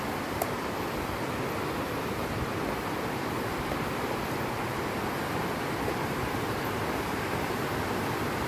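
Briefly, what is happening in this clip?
Steady rushing outdoor noise, slowly growing louder.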